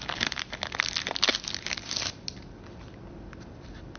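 Clear plastic wrapping crinkling as it is pulled off a stack of trading cards, for about two seconds. After that only a few light clicks as the cards are handled.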